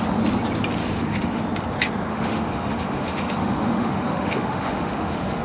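Birds chirping in short high notes over a steady low rumble, with scattered sharp clicks and taps.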